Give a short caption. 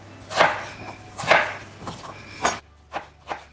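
Chef's knife cutting raw potatoes into sticks for fries on a wooden cutting board, the blade knocking on the board with each stroke.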